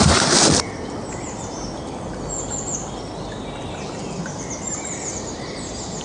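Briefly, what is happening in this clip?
Woodland birds singing: many short, high chirps and trills over a faint steady background hiss.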